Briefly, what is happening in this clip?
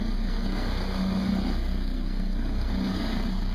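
Fishing boat's engine running steadily while under way, with the wash of the wake.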